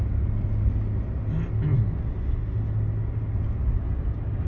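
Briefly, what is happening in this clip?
Steady low drone of a car's engine and tyres heard from inside the cabin while driving, its pitch drifting slightly with speed.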